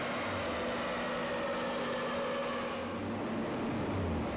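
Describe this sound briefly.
BMW E39 M5's S62 V8 with a header-back exhaust, run on a chassis dyno.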